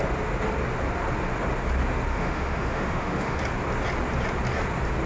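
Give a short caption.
Small hand file rasping on a metal key blank, taking the sharp edge off a freshly cut notch, over a steady hiss.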